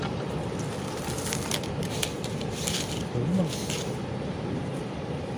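Steady rushing roar of heavy surf. Scattered small clicks and rustles come through it in the middle as a fishing line is paid out by hand.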